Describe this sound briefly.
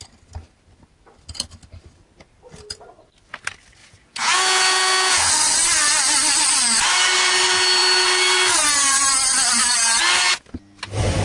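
Handheld rotary tool with a small cut-off disc running at high speed.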